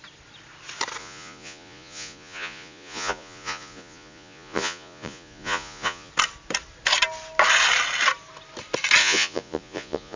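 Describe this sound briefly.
Shovels scraping into a pile of sand-cement mix and knocking against a metal concrete-block mould as it is filled by hand, in irregular strokes.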